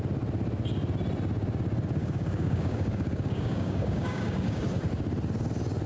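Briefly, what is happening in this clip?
Motorcycle engine running steadily while riding, with passing street traffic, a loud constant rumble.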